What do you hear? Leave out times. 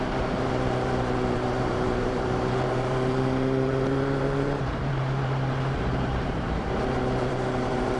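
Kawasaki Z800's inline-four engine running as the motorcycle rides along.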